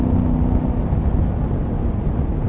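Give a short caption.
Yamaha Ténéré 700's 689 cc parallel-twin engine running at steady road speed.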